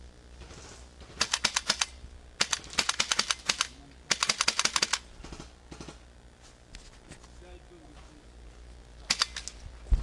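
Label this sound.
airsoft gun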